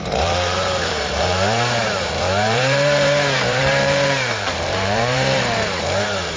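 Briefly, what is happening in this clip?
Stihl two-stroke chainsaw idling.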